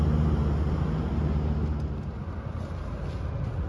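An engine running at a steady idle, a low hum that fades out a little past halfway, leaving faint outdoor noise.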